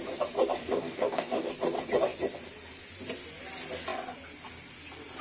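Metal spoon stirring and scraping chicken curry around a metal pan: a quick run of scrapes for about three seconds, then a quieter sizzle of the meat frying over the gas flame as it dries down in its masala.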